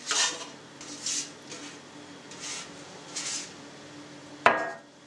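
Diced pork back fat being scraped by hand off a metal tray into a stainless steel mixer bowl: several soft sliding scrapes, then one sharp knock near the end.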